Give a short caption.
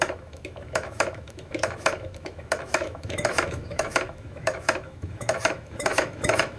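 Retrol vintage horizontal mill engine, a small single-cylinder model engine, starting up.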